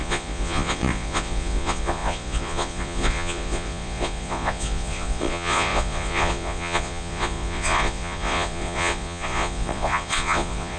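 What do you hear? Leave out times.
Close-miked eating of plain yogurt with strawberries and apple: soft biting and chewing made of many small wet clicks and smacks.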